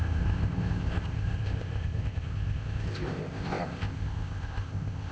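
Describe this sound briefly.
Motorcycle engine running as the bike rides along.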